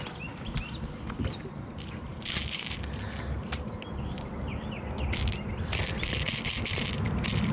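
A small bass being unhooked by hand from a topwater lure: short scraping, rattling handling sounds of the fish flopping and the lure's treble hooks. There is a louder burst about two and a half seconds in and a cluster of them near the end.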